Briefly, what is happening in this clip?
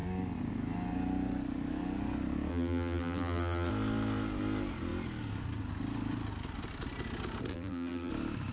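Enduro dirt bike engine running under way, its revs rising and falling repeatedly as the throttle is worked.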